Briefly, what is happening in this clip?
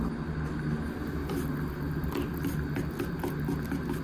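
Chopsticks stirring miso soup in a bowl to dissolve the miso paste.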